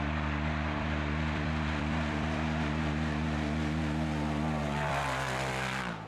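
Polaris RZR side-by-side engine running steadily close by, at an even pitch. Near the end it turns louder and rougher and wavers, then cuts off abruptly.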